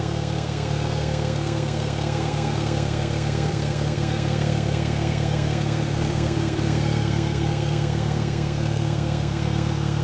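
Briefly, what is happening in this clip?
2023 Polaris Slingshot R's 2.0-litre four-cylinder engine idling steadily through its stock exhaust.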